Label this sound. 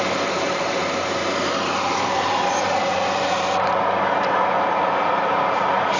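turboprop aircraft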